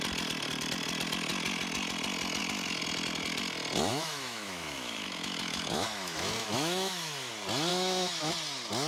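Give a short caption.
Stihl 046 two-stroke chainsaw running.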